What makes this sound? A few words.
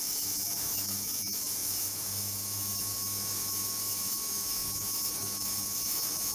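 ultrasonic cleaner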